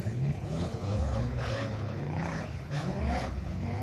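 Car engine revving several times, its pitch sweeping upward with each rev, over a steady low engine rumble.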